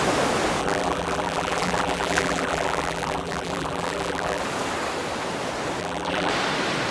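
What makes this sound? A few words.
ocean waves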